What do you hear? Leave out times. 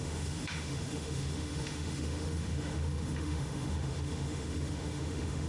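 Minced meat with onion and garlic sizzling faintly in a stainless steel pressure cooker as it is stirred with a wooden spoon.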